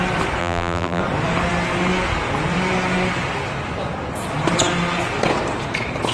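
Tennis ball being struck by rackets and bouncing on a hard court as a doubles point starts: a few sharp pops from about four seconds in, over low voices.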